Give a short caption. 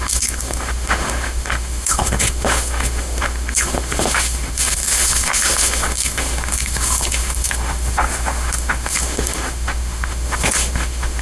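Close-up mouth sounds of a person eating chicken and rice by hand.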